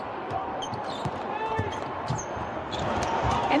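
Basketball being dribbled on a hardwood court during an NBA game: a series of sharp, irregular bounces over the low hum of a large, mostly empty arena.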